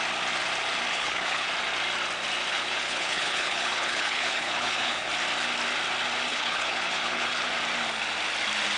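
Tiller-steered outboard motor running steadily at trolling speed, a constant drone with the hiss of water and wind over it; its pitch shifts slightly about seven and a half seconds in.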